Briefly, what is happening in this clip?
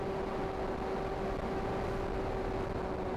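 Sky Shadow S800 foam flying wing's motor and propeller whining steadily in flight, heard through the onboard camera under heavy wind rush. The pitch sags slightly.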